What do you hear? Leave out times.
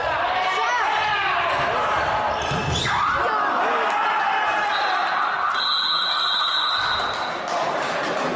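Live sound of an indoor futsal game in a large, echoing sports hall: players' shouts and calls throughout, the ball thudding on the court floor, and a few short, high, shrill tones along the way.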